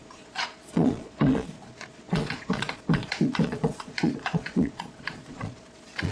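One-handed bar clamp being squeezed tight across a mitred wooden picture frame in a clamping jig: a run of irregular clicks and knocks as the trigger is pumped to ratchet the jaw along the bar, with a louder knock about half a second in.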